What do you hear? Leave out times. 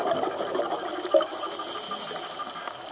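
Scuba regulator exhaust bubbles heard underwater.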